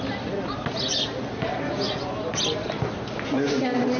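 Indistinct voices of a group of people, with a few short sharp knocks about one and a half, two and a half and three seconds in.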